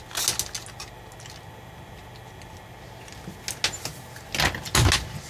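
Scattered small clicks and knocks of test leads, a battery pack and tools being handled on a workbench, the loudest a single sharp knock about five seconds in.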